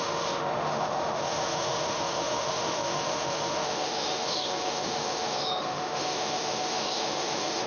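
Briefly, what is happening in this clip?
Airbrush spraying white base-coat paint, a steady hiss of air, over the steady hum of a small airbrush compressor.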